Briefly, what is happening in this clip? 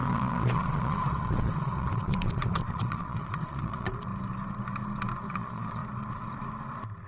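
Wind rushing over a bike-mounted action camera's microphone.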